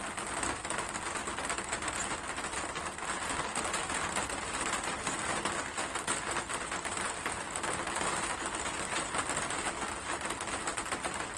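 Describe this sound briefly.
Steady rain: an even hiss with dense, irregular ticks of single drops.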